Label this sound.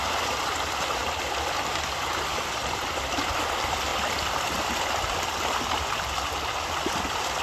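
fish splashing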